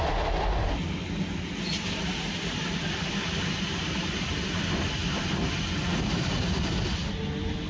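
NMBS AM75 electric multiple unit running: a loud low rumble in the carriage, which drops suddenly about half a second in to quieter, steady running and rail noise with a low hum as the train moves along a station platform.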